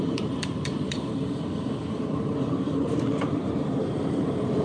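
Cooked mud crab shell being cracked apart by hand, a few short sharp snaps in the first second, over a steady low mechanical drone.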